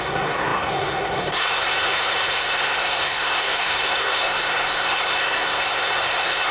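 Steady hiss with no distinct events, a step louder from about one and a half seconds in.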